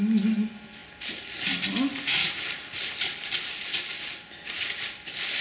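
Dry crepe-paper and leaf flowers rustling and crackling in repeated short bursts as they are handled and pushed into the arrangement. There is a brief hummed vocal sound at the start and another short one about one and a half seconds in.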